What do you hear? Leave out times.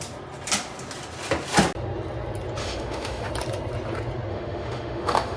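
A person biting and chewing a s'more, with a few short crunchy clicks from the graham crackers, over a low steady hum.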